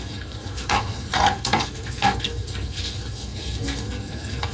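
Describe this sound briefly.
Cashews and raisins frying in ghee and oil in a kadai, sizzling, while a steel ladle stirs them with many sharp clinks and scrapes against the pan.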